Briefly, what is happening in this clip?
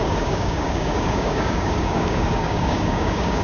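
Steady low rumbling noise with a faint steady whine above it.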